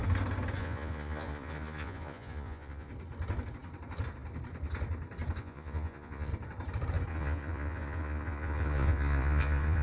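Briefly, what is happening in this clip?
Powertrac Euro 50 tractor's diesel engine running as it tows a paddy threshing machine, with scattered knocks and rattles.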